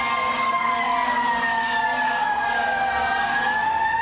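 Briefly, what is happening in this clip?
Several emergency-vehicle sirens wailing at once, their overlapping tones rising and falling slowly, with quicker upward sweeps now and then.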